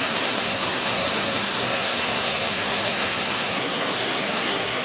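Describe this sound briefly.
Waterfall, a steady rush of falling water.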